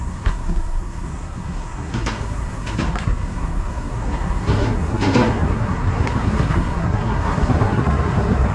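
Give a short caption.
Steady low rumble of wind and water on the microphone of a camera riding on the nose of a paddleboard gliding over calm water.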